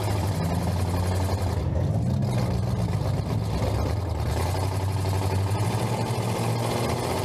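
Full-size demolition derby car's engine running loud, heard from inside the stripped-out cabin, its pitch rising and falling as the driver works the throttle, with a steady rattling noise over it.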